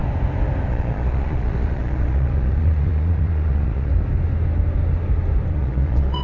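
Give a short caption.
Car driving on a highway: a steady low road rumble with tyre and engine noise and no marked changes.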